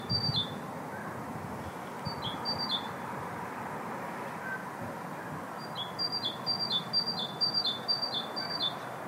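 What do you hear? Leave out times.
A small songbird singing the same phrase over and over.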